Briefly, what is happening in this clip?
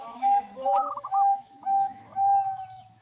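Zebra dove (perkutut) cooing.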